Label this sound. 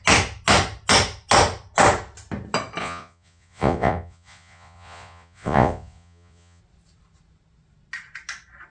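hammer and drill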